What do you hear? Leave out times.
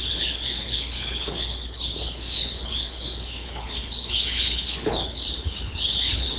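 Caged towa-towa seed finches singing: long, fast runs of short high chirping notes that go on almost without a break.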